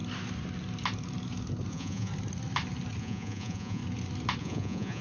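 Steady low drone of trailer-mounted diesel air compressors running, with a sharp knock three times, about every second and a half.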